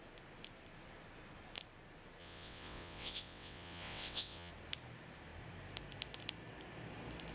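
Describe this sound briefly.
Silica gel desiccant beads in a steel spoon popping after a few drops of water were added. The dry beads crack apart as they soak up the water.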